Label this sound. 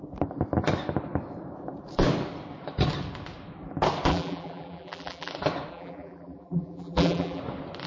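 fireworks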